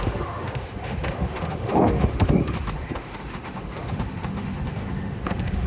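A dry palm frond scraping and rattling over stone paving as a dog drags it, with scattered sharp clicks and a louder scrape about two seconds in. Wind rumbles on the microphone underneath.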